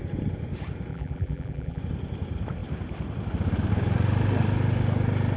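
A small automatic motor scooter's engine running at close range, a low, fast-pulsing rumble that becomes louder and steadier about three and a half seconds in.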